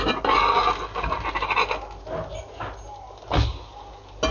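Slotted spatula scraping under an egg omelette in a non-stick frying pan as it is turned over. Then two sharp knocks about a second apart near the end.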